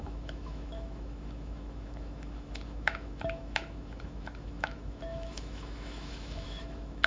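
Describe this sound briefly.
Spatula stirring matcha paste and heavy cream in a glass bowl.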